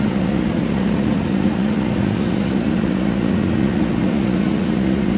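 A steady low hum with a faint hiss, even and unchanging throughout.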